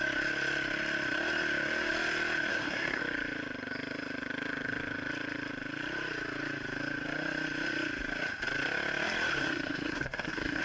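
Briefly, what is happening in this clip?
Dirt bike engine running and revving, its pitch rising and falling with the throttle.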